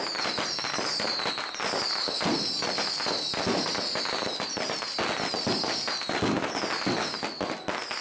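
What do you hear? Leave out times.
Dozens of small boxed firework cakes going off at once on a street, giving a dense, unbroken run of sharp cracks and bangs. Many high whistles overlap above the bangs throughout.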